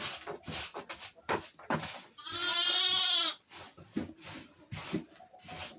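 A sheep bleats once, a long wavering bleat of about a second starting about two and a half seconds in. Around it come short, repeated scraping and rustling strokes of sheep-pen litter being swept up.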